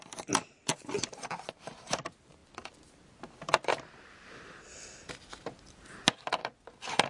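Littlest Pet Shop plastic toys clicking and clattering in irregular bursts as a hand moves the figure and its toy chair about on a plastic playset, with a soft rustle about three and a half seconds in.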